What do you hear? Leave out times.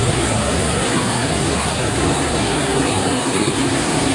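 Ring spinning frames running in a woolen mill: a steady, even machine noise from rows of turning spindles and bobbins twisting strands of unspun wool into single-ply yarn.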